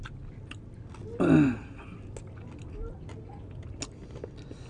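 Close-up mouth sounds of people chewing bagnet (deep-fried pork belly) and rice, with scattered wet clicks and lip smacks. A loud 'mmm' of enjoyment, falling in pitch, comes about one and a half seconds in, and there is a sharper click about four seconds in.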